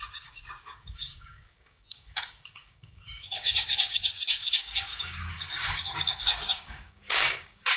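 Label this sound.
pencil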